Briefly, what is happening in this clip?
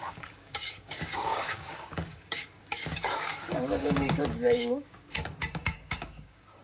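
A spoon stirring and scraping in a pot of food sizzling in oil, with repeated sharp clinks against the pot.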